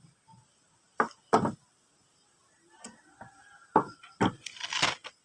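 Sharp knocks and clatter of a small metal tool and a grinder armature being handled on a wooden workbench: two knocks, then a quick cluster of clattering knocks near the end.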